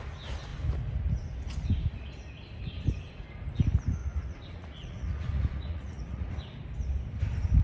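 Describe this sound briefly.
Small birds chirping over and over in high, short notes, over an uneven low rumble of outdoor noise on a handheld phone's microphone.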